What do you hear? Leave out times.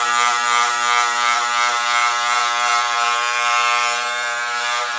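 Electric hair clippers switched on and buzzing steadily as they cut through hair on the head, the level wavering slightly as the blades work through the hair.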